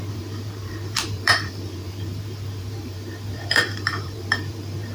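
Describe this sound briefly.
A metal blade clinking and tapping against a ceramic plate as a cabbage-leaf-wrapped sandwich is cut through.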